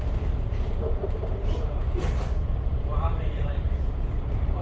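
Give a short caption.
Cabin noise aboard an Alexander Dennis Enviro500 double-decker bus on the move: a steady engine and road rumble with rattles and clicks from the bodywork.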